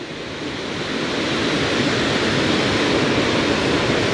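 Steady rushing noise of a waterfall pouring into a pool, growing a little louder over the first two seconds and then holding even.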